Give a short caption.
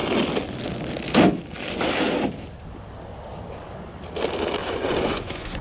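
Bags crinkling and rustling in three bursts as shopping is loaded into a pickup truck's bed.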